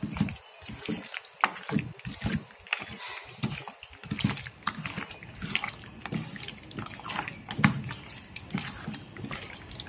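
Hands kneading chicken pieces in a thick, wet masala and flour marinade in a steel bowl: faint, irregular squelches and wet slaps.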